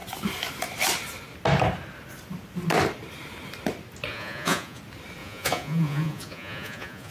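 About half a dozen sharp, irregular clacks and knocks of hard plastic, the loudest two about one and a half and three seconds in, as baby bottles are set onto a snap-together plastic bottle drying rack.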